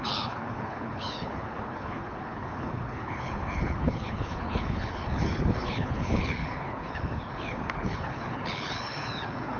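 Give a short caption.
Wild birds giving short, harsh calls at irregular intervals, a few falling in pitch, over steady outdoor background noise.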